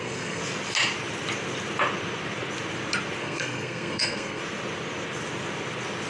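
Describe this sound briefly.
A metal spoon clinking and scraping against glass and ceramic bowls while frozen ice cream is scooped out, about nine sharp irregular clinks, with a faint steady hiss behind.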